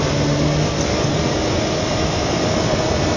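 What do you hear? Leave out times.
Yamaha YXZ1000R side-by-side's three-cylinder engine running under load as the machine picks up speed on a dirt trail, over a steady rush of wind and tyre noise.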